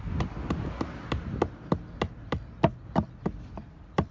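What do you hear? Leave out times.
Hatchet chopping a wooden stick against a log chopping block, hewing it to shape.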